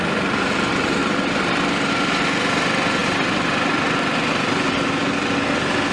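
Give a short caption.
Steady running of a CAT 329E excavator's diesel engine as it digs sand, mixed with the higher, buzzing small engine of a vibrating plate compactor working alongside.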